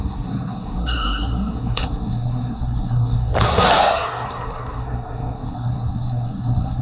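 A single pistol shot from a Glock 27 in .40 S&W, about halfway in, its report trailing off over about a second.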